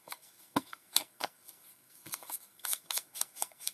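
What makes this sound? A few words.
craft handling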